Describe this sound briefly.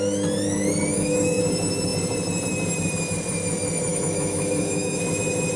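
Hotpoint front-loading washing machine's motor whining as the drum goes up into spin: a wavering whine.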